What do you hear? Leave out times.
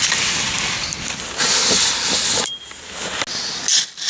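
Small waves washing on a beach.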